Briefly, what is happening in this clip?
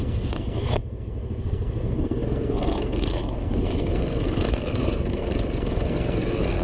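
Yamaha Grizzly 700 quad's single-cylinder four-stroke engine running under way, its pitch climbing and falling as the rider opens and eases the throttle. Other quads' engines are heard ahead.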